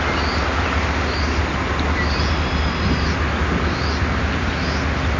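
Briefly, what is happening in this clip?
Freight train rolling past: a loud, steady rumble and rattle of rail cars on the track.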